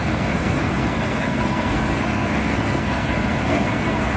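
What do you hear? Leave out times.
Mahindra Arjun Novo 605 DI tractor's diesel engine running steadily under load while driving a Balkar B-525 combine harvester through rice, its threshing machinery adding a constant whine.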